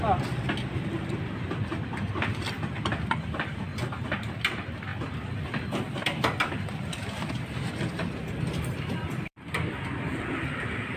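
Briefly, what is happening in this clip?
A cleaver chopping roasted meat on a wooden chopping board: irregular sharp knocks over steady street traffic noise, with voices talking in the background.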